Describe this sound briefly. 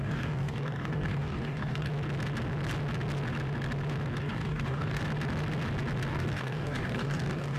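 Soapbox racer rolling downhill, heard through an onboard camera mounted beside its front wheel and coilover suspension: a steady low hum from the wheels and chassis with constant fine rattling and crackle, and no engine.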